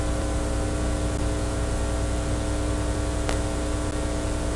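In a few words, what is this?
mains hum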